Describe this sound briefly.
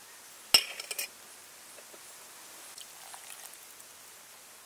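Cooking utensils and dishes being handled: scattered clinks and knocks.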